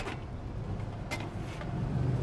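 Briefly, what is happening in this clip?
Sharp clicks and rattles of plastic and metal parts being handled as wiring and the control circuit board are pulled from an air conditioner's outdoor unit.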